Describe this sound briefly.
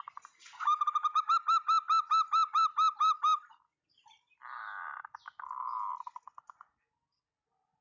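Zebra dove (perkutut) lure call: phrases of rapid trilled cooing.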